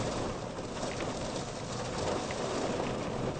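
Rain falling steadily on the car's roof and windscreen, a dense crackle of many small drops heard from inside the cabin.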